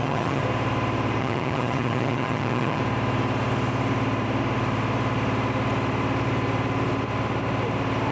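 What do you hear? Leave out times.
Boat engine running steadily as the boat moves across the water: a loud, constant drone with a steady higher whine, heard from on board.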